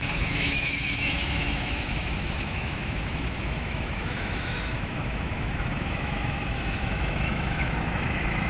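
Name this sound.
outdoor ambience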